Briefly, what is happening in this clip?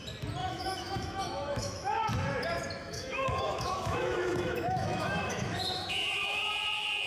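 Basketball being dribbled on a hardwood sports-hall court, with repeated bounces, sneakers squeaking and voices calling out across the hall.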